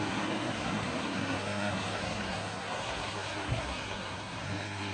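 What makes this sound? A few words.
surf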